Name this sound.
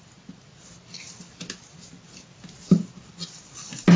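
angle grinder parts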